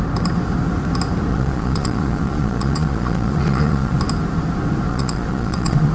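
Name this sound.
computer mouse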